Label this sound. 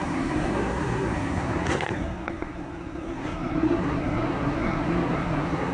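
ambient noise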